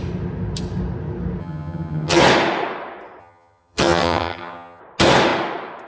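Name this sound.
pistol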